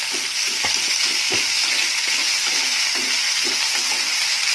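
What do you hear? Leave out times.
Sliced onions, curry leaves and mustard seeds sizzling in hot oil in a pan, stirred with a wooden spatula: the tempering (tadka) being fried for tomato-pepper rasam.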